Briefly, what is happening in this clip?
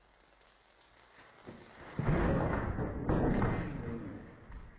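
A sharp thump.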